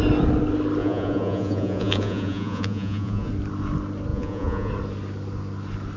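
A steady low mechanical hum, engine- or motor-like, holding one pitch throughout, with a couple of light clicks about one and a half and two and a half seconds in.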